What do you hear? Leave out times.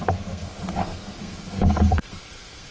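Tail of a shotgun shot echoing and dying away.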